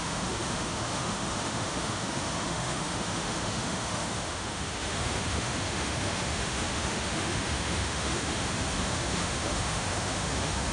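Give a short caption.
Flood-swollen creek pouring over rock ledges as a waterfall: a loud, steady rush of churning water, changing a little in tone a few times.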